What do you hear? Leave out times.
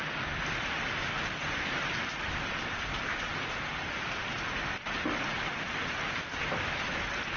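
Heavy rain falling steadily on clay-tiled roofs and a wet concrete yard: a dense, even hiss with no let-up.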